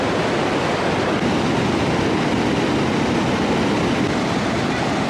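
River rapids: a wide sheet of water pouring over a flat rock slab and churning into whitewater, a steady rushing sound.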